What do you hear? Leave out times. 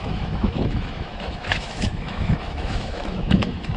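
Mountain bike ridden over a rough dirt track: wind buffeting the microphone with a steady low rumble, and scattered clicks and knocks as the bike rattles over bumps.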